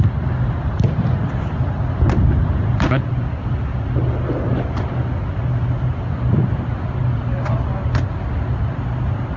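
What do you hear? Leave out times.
Steady low hum inside an air-supported indoor training dome.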